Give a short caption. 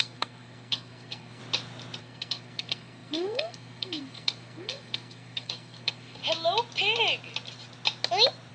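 Sharp clicks at irregular intervals, like keys being pressed, mixed with short squeaky sounds that slide up and down in pitch, from a children's puppet video playing on a computer.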